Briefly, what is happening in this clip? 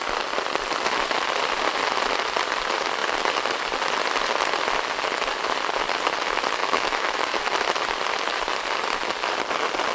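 Heavy rain falling steadily: a dense, even hiss of rain with many close individual drop strikes in it.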